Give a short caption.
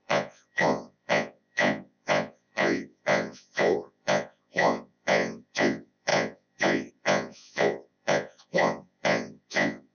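Drumstick strokes tapping out a 4/4 eighth-note reading exercise at 60 bpm.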